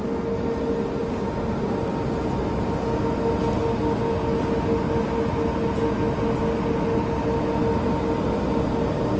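Refrigerated drinks display case running: a steady mechanical hum with a constant pitch over a steady rush of air.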